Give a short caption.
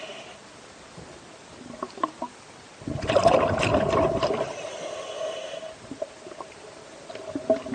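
A scuba diver breathing underwater.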